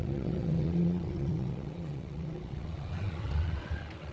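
A motor vehicle engine running with a low, steady hum. It is loudest at first and grows fainter over the last few seconds.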